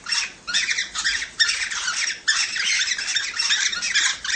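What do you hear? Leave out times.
Cockatiels calling and chattering without a break: many overlapping chirps, whistles and squawks.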